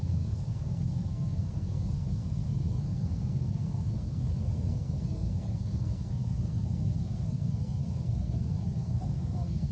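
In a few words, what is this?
background rumble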